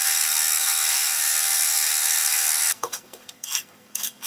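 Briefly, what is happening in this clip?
A benchtop milling machine runs steadily while its face-milling cutter skims the surface of a mild steel block.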